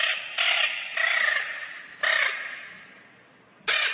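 A bird's harsh, caw-like calls: four in about two seconds, the last trailing away slowly, then another right at the end.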